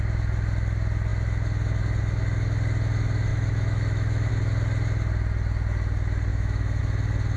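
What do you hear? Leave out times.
Triumph Bonneville T120's parallel-twin engine running steadily under way at a cruising pace, heard from the rider's position.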